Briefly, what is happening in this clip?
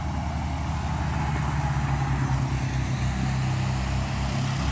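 ATV engines running, growing steadily louder as the four-wheelers approach.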